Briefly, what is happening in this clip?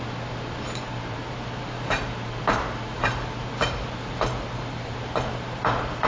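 Double rod end hydraulic cylinder being knocked end-down onto a piece of wood on the floor, about ten sharp taps with the first the loudest, driving its new seals all the way into place.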